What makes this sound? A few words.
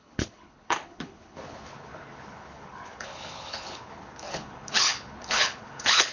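electric drill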